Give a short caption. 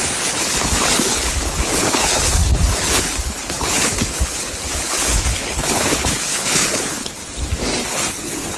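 Walking through low shrubs and small spruce: steady rustling of branches and footsteps through brush, with a few low rumbles on the microphone.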